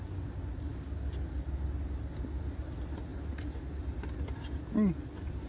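Steady low hum of a parked car running, heard inside the cabin, with a short 'mm' from the eater about four and a half seconds in.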